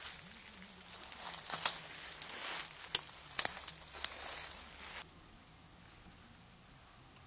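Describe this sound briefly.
Dry leaf litter and brush rustling and crackling, with sharp twig snaps, as a person pushes through thick undergrowth.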